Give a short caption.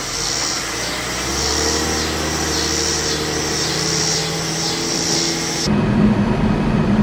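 A run of separate engine and water sounds cut together. A vehicle engine runs steadily with low droning tones.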